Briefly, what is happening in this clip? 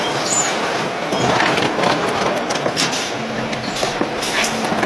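Car assembly-line noise: a steady din of machinery with irregular clicks and knocks of parts and tools being fitted into the car bodies.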